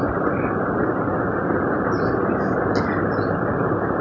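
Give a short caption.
Steady low background rush of room or outdoor ambience, with faint, brief high chirps scattered through it.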